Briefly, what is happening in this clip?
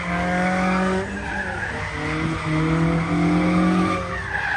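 Car driven hard on a gymkhana course: its engine revs up and drops back again and again as it is worked through the course, with tyres squealing and skidding.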